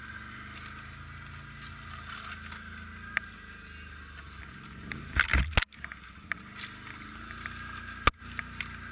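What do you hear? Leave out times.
Snowmobile engine running steadily while the machine pushes through snow-laden branches. Loud crackling, swishing bursts of branches and snow sweeping over the machine and the rider's helmet come and go.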